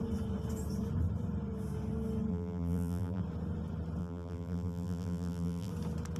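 XCMG 215C excavator's diesel engine and hydraulics working under load, heard from inside the cab; the engine note eases a little about three seconds in.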